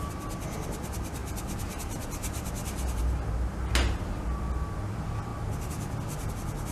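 Hand-held stainless steel flour sifter being worked over a bowl: its agitator wires scrape across the mesh in a fast, even rasping that pauses in the middle, with one sharp click about three and a half seconds in.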